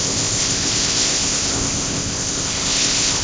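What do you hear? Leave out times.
Compressed-air paint spray gun hissing steadily as clear coat is sprayed over the car's paint.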